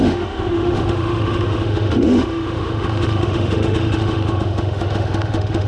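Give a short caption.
Beta enduro motorcycle engine running at low revs with repeated throttle blips as the bike crawls over rocks, with occasional knocks.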